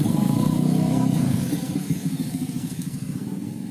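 Many motor scooters and small motorcycles pulling away together across a railway level crossing, a loud mass of engine noise that gradually fades over the last two seconds.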